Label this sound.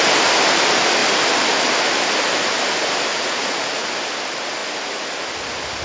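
river water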